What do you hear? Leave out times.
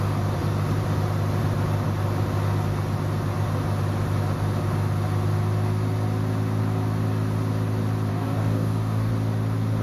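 Engine and propeller of a single-engine light aircraft, heard from inside the cockpit, running with a steady drone in flight.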